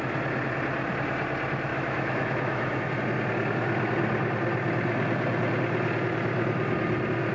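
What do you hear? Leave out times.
Massey Ferguson 5440 Dyna-4 tractor's four-cylinder diesel engine idling steadily, heard from the cab.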